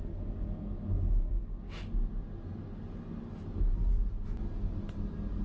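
Passenger elevator car travelling, a steady low rumble that swells now and then, with a sharp click about two seconds in and a few faint ticks later.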